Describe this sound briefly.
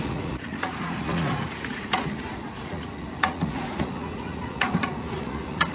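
A long metal ladle stirring dal in a large aluminium pot, scraping and knocking against the pot in many irregular sharp clicks over a steady background hiss.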